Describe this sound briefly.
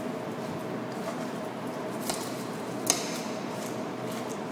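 A fillet knife trimming a raw fish fillet on a wet plastic cutting board.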